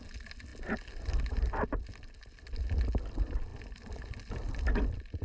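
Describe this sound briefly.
Underwater sound picked up by a camera held under the sea.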